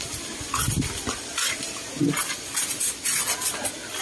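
Footsteps in rubber boots on a concrete floor, with scattered light knocks and rustles, and a short low sound about two seconds in.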